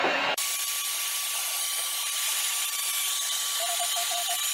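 Handheld electric heat gun switched up to its higher setting about half a second in, then blowing steadily: a strong airy hiss with a faint steady whine from its fan.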